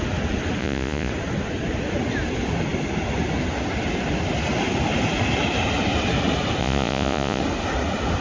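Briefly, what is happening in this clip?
Pacific Ocean surf.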